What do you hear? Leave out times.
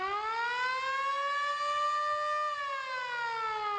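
MS-590 dual-port motor siren sounding the attack signal.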